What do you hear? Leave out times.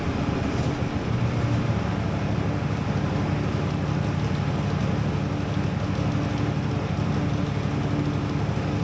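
CFMoto 450MT's parallel-twin engine running under load on a roller chassis dyno, loud and continuous, with its clutch switch bridged so the ECU runs its clutch-in ignition timing map. The engine note holds steady for about half the time.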